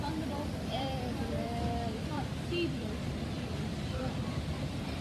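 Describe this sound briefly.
Tropical cyclone wind and heavy rain making a steady, very loud rushing noise, with faint voices in the background at times.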